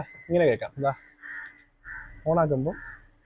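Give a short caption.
Crows cawing a few times, with harsh calls that fall in pitch.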